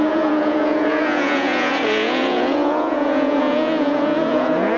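Two grasstrack sidecar outfits racing hard together through a bend, their engines running at high revs with the engine notes wavering up and down as the riders work the throttle.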